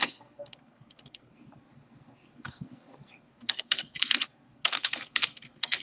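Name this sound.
computer keyboard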